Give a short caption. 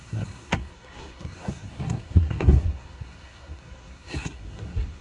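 Clicks, creaks and several dull thumps as the upholstered backrest of a folding van bed is pushed down on its metal hinge frame and the cushions settle flat.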